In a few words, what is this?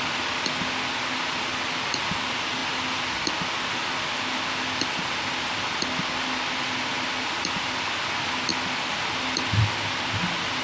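computer mouse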